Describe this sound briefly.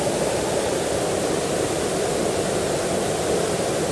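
Floodwater rushing steadily across a road as a continuous rush of moving water.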